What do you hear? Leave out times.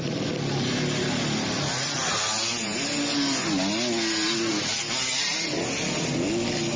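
Racing dirt bike engine revving hard.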